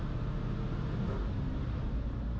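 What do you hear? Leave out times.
BMW M3 F80's twin-turbo inline-six pulling hard at track speed, heard from inside the cabin.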